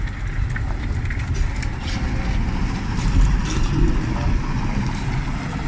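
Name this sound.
trolleybus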